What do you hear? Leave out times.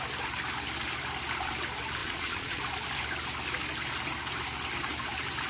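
Pond fountain with a bell-shaped nozzle, its dome of water falling and splashing steadily onto the pond surface.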